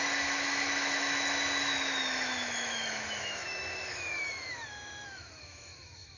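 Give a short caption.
Large 997-size brushed DC motor running unloaded at high speed: a steady whine from its internal fan, brush commutation and the shaft rubbing in its bushings.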